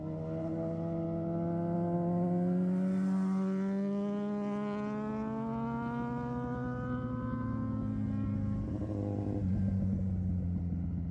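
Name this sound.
motorcycle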